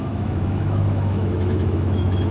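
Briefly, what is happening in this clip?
Hino Blue Ribbon II city bus with automatic transmission, heard from inside the cabin, its diesel engine pulling hard as the bus accelerates.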